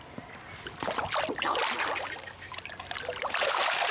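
A hooked fish thrashing at the surface beside the boat, splashing water in two bouts, the louder one near the end as it is lifted out with a lip grip.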